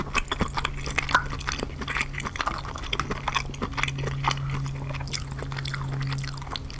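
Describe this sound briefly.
Close-miked wet chewing and smacking of king crab meat, with dense, irregular crackling clicks as fingers pick the meat from pieces of crab shell.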